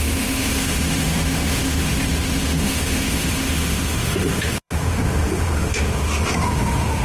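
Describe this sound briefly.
Marinated chicken pieces sizzling on a charcoal grill as they are laid on.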